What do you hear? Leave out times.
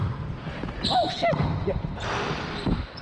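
Volleyball being played in an echoing sports hall: several sharp smacks of hands striking the ball and the ball hitting the floor.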